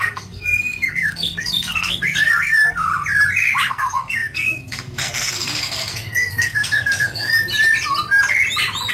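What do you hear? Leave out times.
White-rumped shama (Medan murai batu) in a cage singing at full volume: a long, varied run of whistled phrases that glide up and down.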